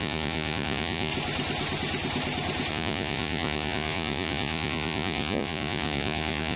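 Engine driving a carriage-type circular sawmill, running steadily with an even, fast pulse and no log being cut. There is one short knock about five and a half seconds in.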